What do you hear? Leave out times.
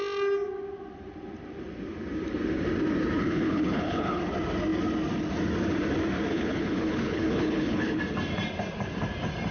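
Two coupled VL10U DC electric locomotives hauling a freight train.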